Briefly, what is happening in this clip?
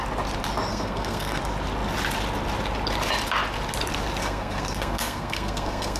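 Eating sounds: crispy bánh xèo crepe being crunched and chewed while lettuce leaves are torn and handled, giving many small irregular crackles over a steady low hum.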